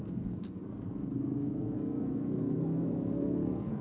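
Ford Focus RS Mk3's 2.3-litre turbocharged four-cylinder accelerating, heard from inside the cabin. The engine note rises steadily from about a second in and drops away near the end, over a steady rumble of road noise.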